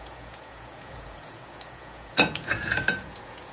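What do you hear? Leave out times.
Batata vadas deep-frying in hot oil: a steady sizzle, with oil dripping back from a wire skimmer as the vadas are lifted out to drain.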